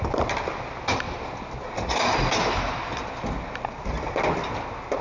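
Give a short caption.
A series of irregular sharp knocks and clacks of hockey sticks and gear against the rink boards and bench.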